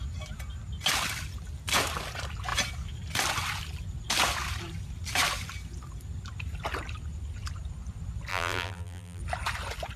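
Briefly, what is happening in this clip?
Shallow water sloshing and trickling, broken by short splashes.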